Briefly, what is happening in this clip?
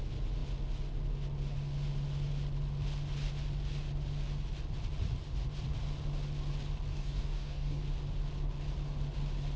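Inside a car driving through heavy rain on a wet road: a steady drone of engine and tyres over the hiss of rain and spray on the windshield.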